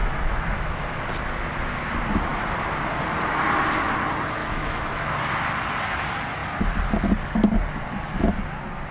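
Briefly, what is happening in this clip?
Outdoor road ambience: a heavy low rumble of passing traffic and wind that swells and fades.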